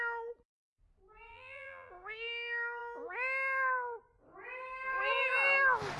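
A string of about five cat meows, each sliding up at the start and then held. Near the end the brass band comes in.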